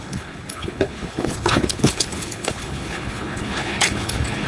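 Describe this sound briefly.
Dog collar tags jingling and clinking in short irregular bursts as Labradors climb about in and jump out of a car's back seat, over a steady low hum.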